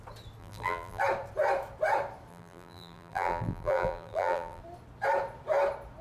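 A dog barking in short runs: about four barks, a pause, three more, then two more near the end.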